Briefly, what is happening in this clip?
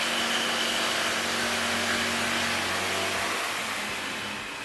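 Electric power saw cutting through a parquet floorboard.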